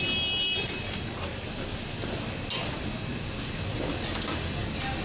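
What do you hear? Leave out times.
Clatter of hands working with stainless trays and plastic fruit boxes.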